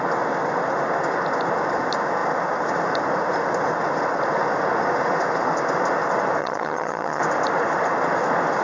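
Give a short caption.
Steady road and engine noise inside a moving car's cabin.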